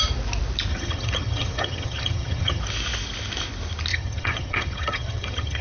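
A person chewing a mouthful of pork and cabbage curry rice, with a few sharp mouth or utensil clicks, two of them close together late on.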